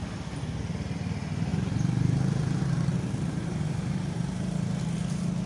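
A motor vehicle's engine running, a steady low hum that grows louder about one and a half seconds in and then eases slightly.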